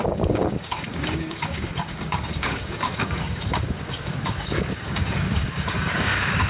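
Horse's hooves clip-clopping on paved road as it pulls a carriage, a quick uneven run of sharp strikes over the steady low rumble of the carriage wheels.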